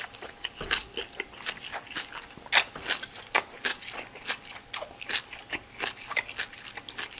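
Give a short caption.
Close-miked slurping of malatang noodles and bean sprouts.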